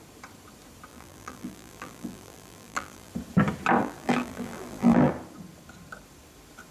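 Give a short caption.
Irregular clicks, clinks and knocks of hand tools at work: screwdrivers turning and seating the screws of an actuator's motor mount, and screwdrivers being put down on a wooden bench.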